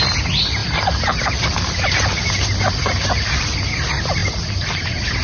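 Domestic fowl making many short, soft clucking calls, scattered through, over a steady low rumble.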